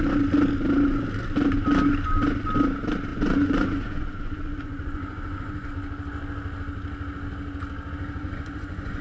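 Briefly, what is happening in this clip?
Quad bike (ATV) engine idling with a steady hum.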